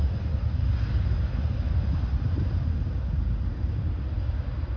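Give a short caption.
Boeing 737 jet taking off at full thrust.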